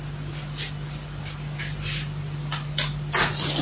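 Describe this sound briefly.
Handling noises: a few light ticks.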